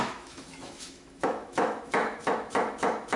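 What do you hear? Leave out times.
Knife chopping a peeled banana into slices on a plastic cutting board.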